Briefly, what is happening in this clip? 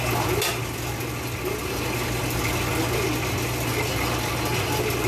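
Steady hum of a motor-driven machine running.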